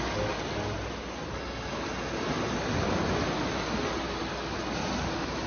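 Sea waves washing against a rocky shore, swelling about halfway through.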